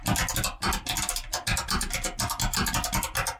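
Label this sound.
keyboard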